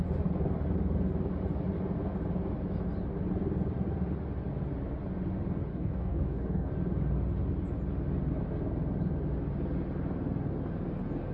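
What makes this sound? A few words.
vehicle noise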